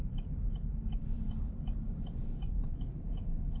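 A vehicle driving slowly on a snowy highway, heard from inside the cab: a steady low engine and road rumble, with a light, regular ticking about three times a second.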